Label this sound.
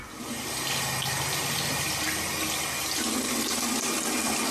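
water tap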